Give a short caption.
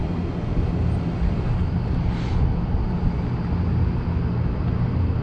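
A steady low engine hum with an even drone, under a haze of wind and water noise.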